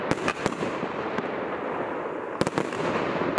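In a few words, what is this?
firework cake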